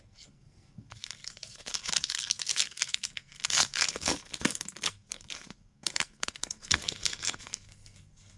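A foil trading-card pack being torn open and crinkled by hand: a dense crackling and ripping of the foil wrapper that starts about half a second in and stops near the end.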